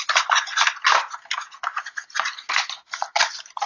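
Small beauty sample packages being handled in a cardboard box: a quick, irregular run of light clicks, taps and rustles as the items are moved about.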